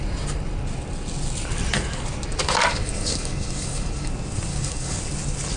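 Rustling and crackling of floral picks being twisted and bundled together by hand, with one louder crackle about two and a half seconds in.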